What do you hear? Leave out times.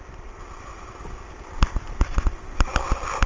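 A sleeping man snoring heard over a phone line.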